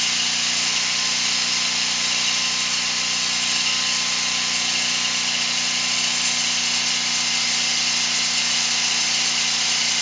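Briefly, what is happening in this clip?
Sewer hydro-jetter's engine idling steadily.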